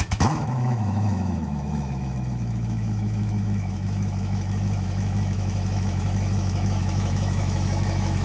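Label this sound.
outboard motor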